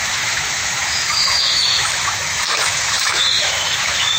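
Shallow stream water running steadily, with two short splashes a little past halfway as a wet cast net is gathered up out of the water.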